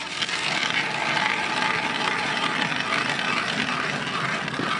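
Hand ice auger boring through lake ice: a steady crunching scrape as the blades cut the ice.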